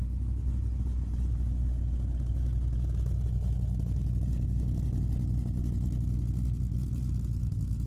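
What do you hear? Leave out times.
Shelby GT500's supercharged V8, fitted with aftermarket 'Super Stock' camshafts, running steadily at idle through its exhaust, with a loud, deep, even note and only slight swells.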